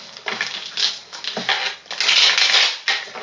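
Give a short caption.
A tarot deck being shuffled by hand.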